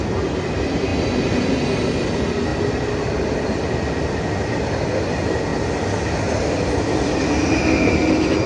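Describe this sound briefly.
PKP Intercity Stadler Flirt electric multiple unit pulling out and gathering speed past the platform.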